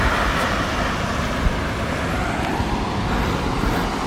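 Steady wash of noise on a flooded street: floodwater moving across the road, with a low rumble of distant traffic. A single small click comes about one and a half seconds in.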